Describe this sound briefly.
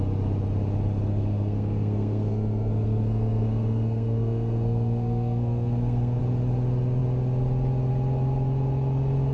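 Triumph GT6 Mk2's two-litre straight-six engine pulling uphill, heard from inside the car.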